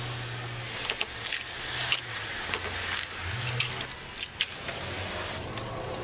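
A steady low motor hum, its pitch shifting slightly in small steps, with many scattered sharp clicks and taps.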